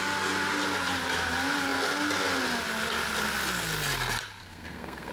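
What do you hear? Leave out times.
Small 12 V car cooling fan propelling the maglev train along its rail.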